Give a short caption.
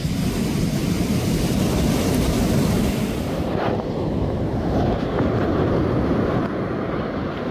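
Wind buffeting the microphone over the steady rumble of breaking surf.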